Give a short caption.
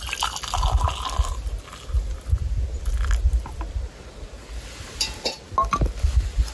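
A drink being poured, with glass clinks and small knocks of handling.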